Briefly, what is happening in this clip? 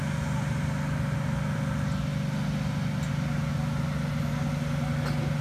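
Boat engine running steadily with a low drone and a faint higher hum.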